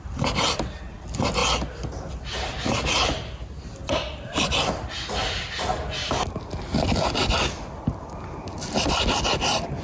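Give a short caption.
Kitchen knife slicing through raw beef on a wooden cutting board in repeated sawing strokes, the blade now and then knocking sharply on the board.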